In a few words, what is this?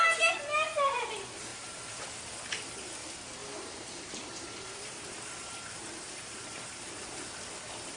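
snowfall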